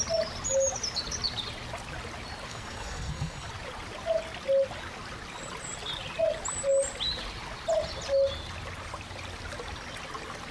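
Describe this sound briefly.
Riverside birdsong over trickling water.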